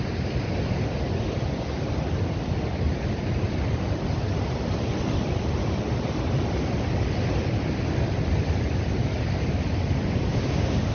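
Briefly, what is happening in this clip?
Strong wind buffeting the microphone, a steady low rumble over the wash of surf breaking on rocks.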